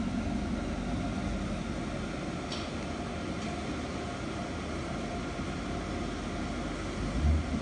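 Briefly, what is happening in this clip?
2015 Ford Mustang GT's 5.0-litre V8 running at low revs through a Ford Racing aftermarket exhaust, a steady deep rumble.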